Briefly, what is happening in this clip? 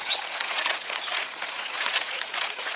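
Footsteps crunching on a sandy dirt road, a steady run of irregular crunches from walking.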